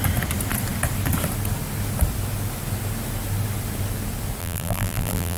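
Scattered light clicks and taps of computer input over a steady low hum, during a copy-and-paste of a selection on screen.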